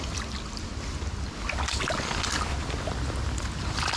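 River water running, with a low wind rumble on the microphone. A few short splashes come as a landing net is worked in the shallows: one at the start, two in the middle and one near the end.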